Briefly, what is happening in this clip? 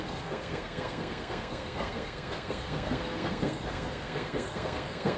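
Commuter train running at speed, heard from inside the passenger car: a steady rumble with the wheels clicking and knocking irregularly over rail joints.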